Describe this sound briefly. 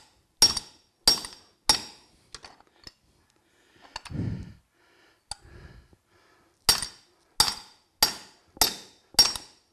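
Hammer blows on a steel socket extension, driving the old bearing and a stubborn seal out of a mower-deck spindle housing, each one a sharp metal-on-metal strike with a ringing clink. A handful of blows come.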